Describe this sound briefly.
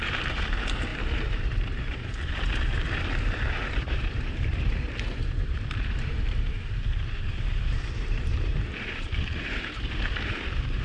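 Mountain bike riding downhill on a cold trail: wind buffeting a chest-mounted camera's microphone as a steady low rumble, with tyre and trail noise rising and falling over it.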